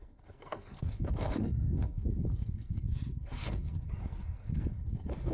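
Wind rumbling on the microphone, with irregular rustling and scraping from someone moving and handling things close to the camera in a small boat.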